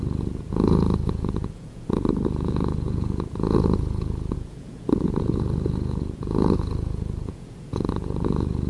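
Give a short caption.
Domestic cat purring steadily.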